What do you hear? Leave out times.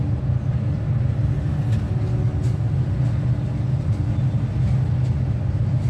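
A steady low rumble, with a few faint short clicks. No budgie chatter stands out.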